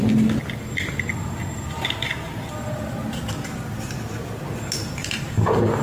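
A few faint, scattered clicks and taps of small flashlight parts being handled as the push-button switch is fitted back into the tail cap. A brief murmur of voice comes near the end.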